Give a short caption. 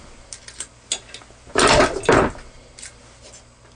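A 1-ton Harbor Freight arbor press with a Freechex II die punching and forming gas checks from a strip of aluminum roof flashing.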